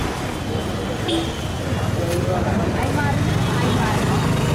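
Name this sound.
street traffic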